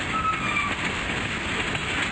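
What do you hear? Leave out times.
Freight cars of a manifest train rolling past: a steady rumble and clatter of steel wheels on rail.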